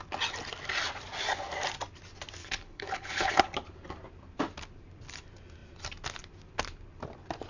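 Trading card packs and cardboard boxes being handled: irregular crinkling and rustling of foil wrappers, with a few sharp taps and knocks of cardboard.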